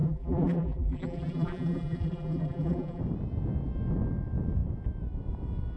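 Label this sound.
RC plane motor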